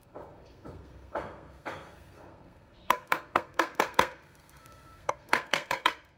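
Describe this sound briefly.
Compressed air from a trigger blow gun hissing through a small brass model steam siren in bursts.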